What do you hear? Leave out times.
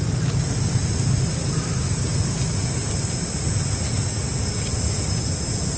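Steady high-pitched chorus of insects trilling over a low steady rumble.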